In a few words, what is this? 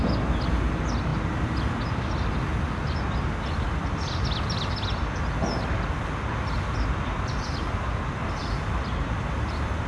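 ambience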